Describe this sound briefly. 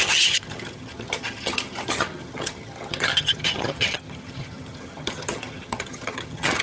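Footsteps in sneakers going down concrete stairs strewn with grit and rubble.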